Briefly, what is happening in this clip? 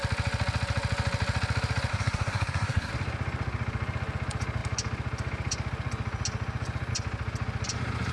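Quadro Qooder 400 four-wheel scooter's single-cylinder engine idling steadily.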